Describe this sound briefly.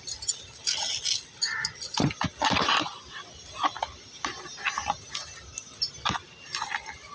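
Leaves and stems of gourd vines rustling and snapping close to the microphone as ridge gourds are picked.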